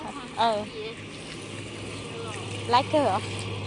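Water from a garden hose running onto the glass shelves of a display cabinet, under a steady low hum that grows louder in the second half.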